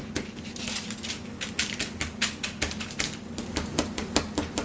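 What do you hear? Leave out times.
Kitchen knife stabbing repeatedly through raw chicken thighs.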